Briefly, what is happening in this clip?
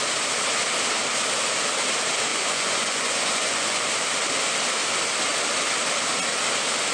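Sankai Falls, a stepped mountain waterfall, pouring down a rock face: a steady, even rushing of falling water, heavier in the hiss than in the rumble.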